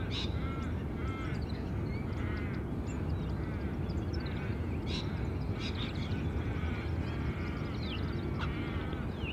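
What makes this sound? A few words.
birds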